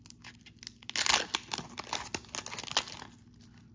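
Foil wrapper of a trading-card pack crinkling and tearing as it is opened, in short irregular crackles, loudest a little over a second in.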